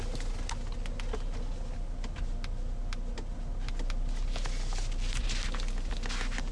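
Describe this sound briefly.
Steady low rumble and hum of a car cabin, the engine and ventilation running, with faint scattered clicks.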